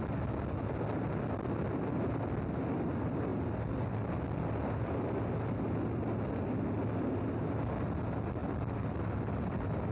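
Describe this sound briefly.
Motorcycle running steadily at highway cruising speed, its engine drone mixed with wind noise on the microphone.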